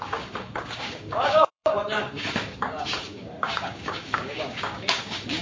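Table tennis rally: a celluloid ball clicking sharply off paddles and table in quick succession, with voices shouting around one and a half seconds in.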